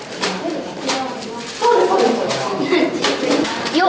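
Indistinct voices talking in a room, with scattered light clicks and knocks.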